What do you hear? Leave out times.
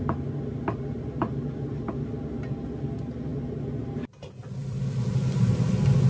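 Chinese cleaver cutting through a block of tofu, its edge tapping the plastic cutting board in a series of light clicks.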